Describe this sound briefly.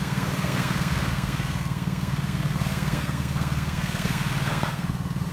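Sea waves breaking and washing up a sandy beach.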